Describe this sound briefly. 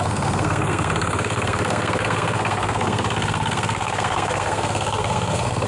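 Chinese diesel engine of about 20 hp on a homemade boat tractor, running steadily under load with a rapid knocking clatter as the tractor's paddle wheels drive it through paddy-field mud.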